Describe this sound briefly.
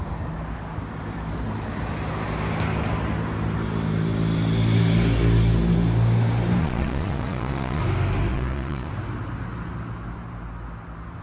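Road traffic passing: several vehicles go by one after another, each swelling and fading.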